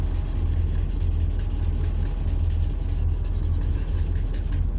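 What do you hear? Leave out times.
A felt-tip marker nib rubbing across drawing paper in continuous shading strokes, a soft scratchy hiss with a few short breaks where the nib lifts. A steady low hum runs underneath.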